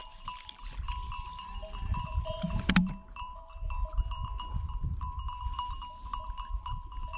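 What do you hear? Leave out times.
Bells on a flock of sheep and goats ringing steadily as the animals move, with scattered sharp clinks.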